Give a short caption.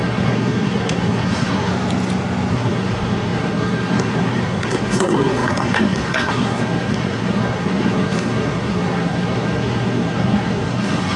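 Small sharp clicks, taps and clinks of a screwdriver against the hard plastic case of a Dell computer mouse as it is handled and unscrewed, a handful of them louder knocks scattered through. A steady low hum runs underneath.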